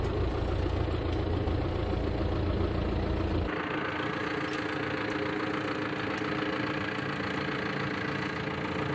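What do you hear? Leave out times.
A John Deere tractor's diesel engine running steadily at idle, its tone shifting abruptly a few times.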